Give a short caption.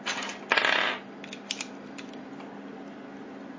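Plastic Lego pieces clicking and clattering in the hands as bricks are handled and pressed together.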